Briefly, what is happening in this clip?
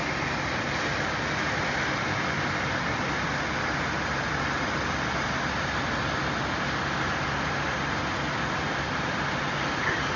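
Fire apparatus engines and pumps running steadily with a low hum, mixed with the rushing of water streams from hoses and an aerial master stream.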